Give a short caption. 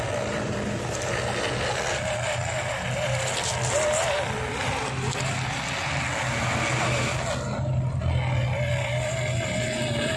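Electric motor and gearbox of an MN99S 1:12 scale RC crawler whining, the pitch wavering up and down with the throttle, over a hiss of the tyres working through dirt and leaf litter.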